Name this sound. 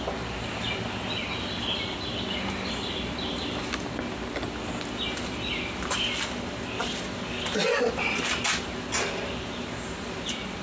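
outdoor ambience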